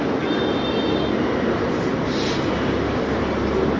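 Steady, even background noise, a low rumble with hiss above it, with no speech.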